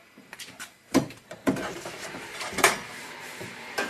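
A few sharp knocks and clicks of a steel paintless-dent-repair door hook against the inside of a Volkswagen Beetle's door panel. The loudest knock comes about a second in and another a little under two seconds later.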